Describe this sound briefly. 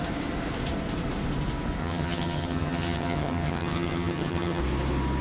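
Cabin sound of a Leyland Olympian double-decker bus under way: its Cummins LT10 diesel engine and ZF Ecomat automatic gearbox run continuously, their note rising and falling in pitch as the bus moves, while the low rumble shifts up and down in steps. Light rattles come from the body and fittings.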